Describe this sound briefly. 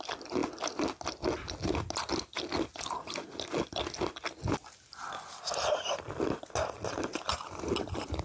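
Close-miked chewing and mouth sounds of a person eating a soft whitish food from a spoon.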